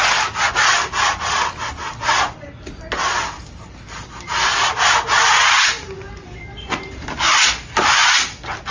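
Plastic wallpaper smoother rubbing wallpaper against the wall in dry, scraping strokes. First comes a quick run of short strokes, then a longer stroke about four and a half seconds in, and three more strokes near the end.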